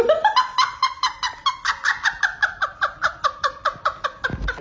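A person laughing hard in a high, squeaky voice: a fast, even run of 'ha' pulses, about five a second, that opens with a rising squeal and grows weaker near the end.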